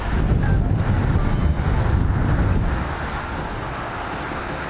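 Wind buffeting the microphone: a loud, uneven low rumble that rises and falls.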